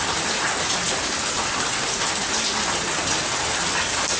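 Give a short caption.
Steady rain falling on a surface: an even hiss with scattered drop ticks.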